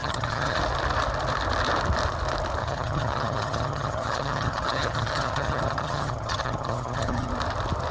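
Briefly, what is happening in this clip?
Plastic hive wrap rustling and crinkling as it is pulled down over beehives and tucked in, with a run of small crackles.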